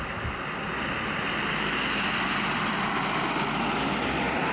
Soundscapes > Urban
Car passing by 7
car, tyres, driving, city